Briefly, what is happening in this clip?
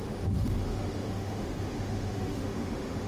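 Car driving at speed on a highway: a steady low rumble of tyres and engine.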